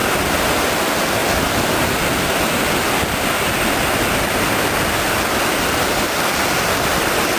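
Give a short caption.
Ocean surf washing and breaking in the shallows, a steady even rush of water.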